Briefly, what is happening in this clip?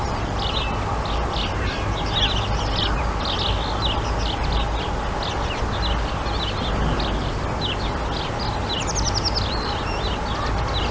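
Songbirds chirping over and over, with a faint low rumble and steady hum from a distant electric freight train approaching.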